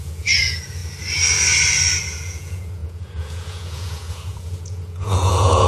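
A long hissing shush or breath out, then near the end a man's low, steady meditation chant begins and becomes the loudest sound.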